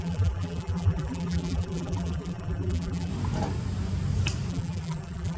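Steady low hum with an even hiss behind it, and a couple of short high clicks or chirps about halfway through.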